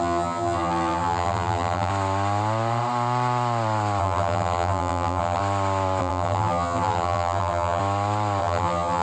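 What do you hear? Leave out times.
Vintage 68cc Lombard Super Lightning two-stroke chainsaw cutting through a large log under load, its engine note wavering as the chain bites.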